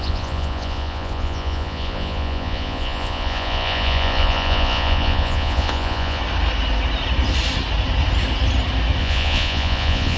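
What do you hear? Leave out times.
Class 66 diesel-electric freight locomotive, with its two-stroke V12 engine, approaching with a train of biomass wagons.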